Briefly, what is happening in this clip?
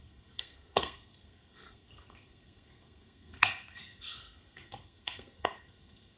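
Dog gnawing on a bone: a few scattered sharp clicks and cracks of teeth on bone between quieter stretches.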